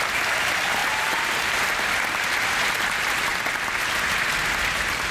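Large stadium crowd applauding steadily, greeting a band member's introduction.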